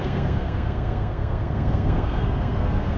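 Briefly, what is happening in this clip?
Steady low rumble of a vehicle in motion, engine and road noise without a break.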